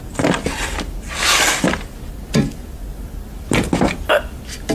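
Scattered soft knocks and bumps of a person climbing into and moving through a ceiling crawlspace, with a short rushing noise about one and a half seconds in.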